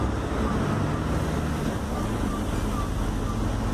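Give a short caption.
Mercedes-Benz OF-1721L diesel city bus heard from inside while it drives: a steady engine drone under road noise.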